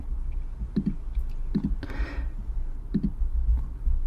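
Computer mouse clicking, about five separate clicks spaced roughly a second apart, made while page elements are selected and deleted in a page editor.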